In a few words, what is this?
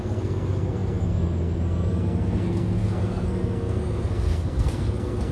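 bus engine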